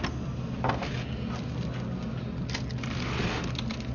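Small clear plastic bag of O-rings crinkling and rustling in the hands, with a sharp click about a second in and a louder rustle around three seconds in, over a steady low hum.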